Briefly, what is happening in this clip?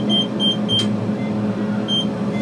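Surgical implant motor and handpiece driving a dental implant into the jaw.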